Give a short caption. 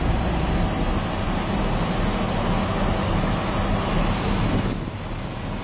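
Heavy machinery engines running steadily under a dense mechanical din.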